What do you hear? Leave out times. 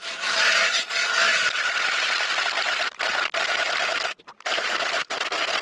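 Hand ice auger's steel blades shaving into ice as the crank is turned, a steady scraping rasp.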